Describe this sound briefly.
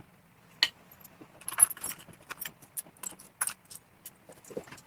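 Small metal washers and screws clinking against each other and the plastic compartments of a hardware organiser box as fingers rummage through them: faint, irregular clicks.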